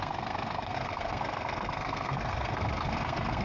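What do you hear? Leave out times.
Scania R 450 tractor unit's 13-litre inline-six diesel idling steadily.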